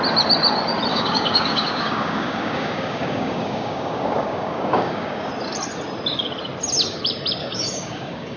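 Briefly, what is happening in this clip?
European robin singing two phrases of high, thin notes.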